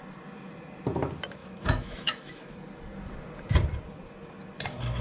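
Metal handling knocks and clinks as a screwdriver and the sheet-metal heat shield are worked onto a rotary rock tumbler's metal frame: several separate clacks, the loudest a little before the end. A low steady hum comes in at the very end.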